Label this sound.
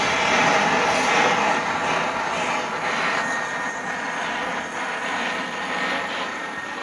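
welding torch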